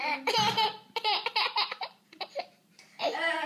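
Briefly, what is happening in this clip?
A toddler laughing hard in repeated bursts and squealing giggles.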